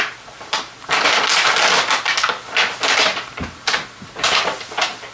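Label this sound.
paper bag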